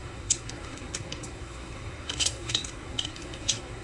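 Light scattered clicks and taps of small makeup items being handled, with a quick cluster about two seconds in.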